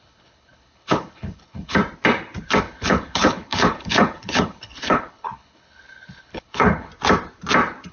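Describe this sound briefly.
Chef's knife fine-chopping onion on a wooden butcher-block board.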